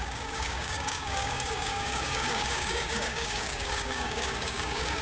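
Electric RC racing boats running at speed on the water: a steady, high motor whine over a hiss of spray, growing slowly louder as the boats come nearer.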